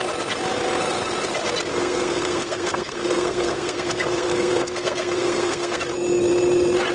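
Wooden stakes knocking and clattering together as they are handled and stacked, over the steady hum of a machine running.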